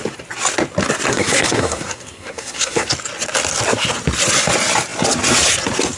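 Cardboard box flaps and packaging being handled, giving irregular rustling, scraping and light knocks.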